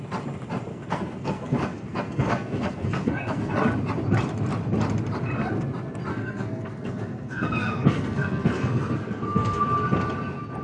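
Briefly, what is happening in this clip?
A 2 ft gauge saddle-tank steam locomotive pulling away with its coaches.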